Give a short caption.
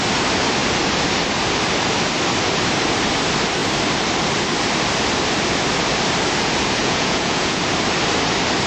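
Spokane River near flood stage pouring over a dam and falls: a loud, steady roar of rushing whitewater.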